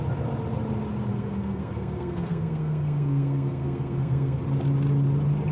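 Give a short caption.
Nissan Diesel KL-UA452MAN city bus's diesel engine running while the bus drives, heard from on board.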